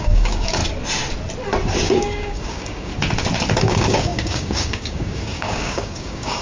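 Two small dogs playing and scuffling on a tiled floor: their claws click and scrape on the tiles, with a short squeal about one and a half seconds in and a louder scuffle about three and a half seconds in.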